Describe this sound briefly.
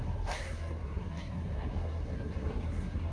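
Tour boat's engine running with a steady low drone, heard aboard.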